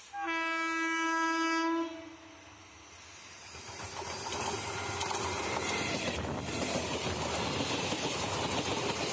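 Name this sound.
train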